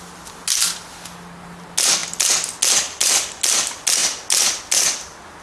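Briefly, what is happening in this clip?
Tokyo Marui Night Warrior gas blowback airsoft pistol firing while emptying a magazine.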